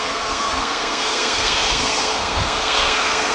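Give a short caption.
Airbus A350-900's Rolls-Royce Trent XWB turbofans running at low taxi power as the airliner rolls past: a steady jet whine and rush of noise.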